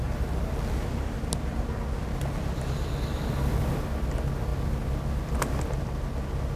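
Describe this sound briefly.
Steady low hum of a lecture room, with a few faint scattered clicks.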